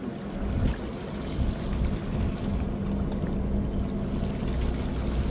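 Commercial longline fishing boat's machinery humming steadily over water splashing and rushing, with a few light knocks.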